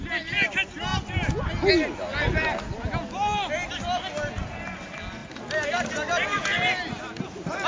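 Several voices of lacrosse players and spectators shouting and calling out during play, overlapping short calls, with one louder shout at the very end.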